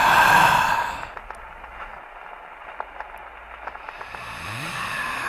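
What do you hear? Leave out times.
Two long, breathy sighs.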